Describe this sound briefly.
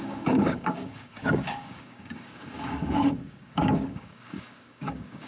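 A folding Fox Landing camper step being swung down and set into place.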